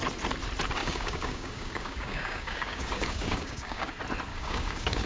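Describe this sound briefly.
Mountain bike riding down a steep, rough dirt trail: tyres rolling over dirt and rock, the bike rattling and knocking over the bumps, with wind rushing on the microphone.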